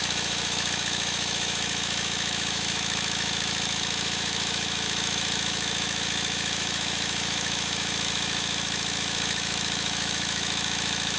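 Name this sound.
lawn tractor engine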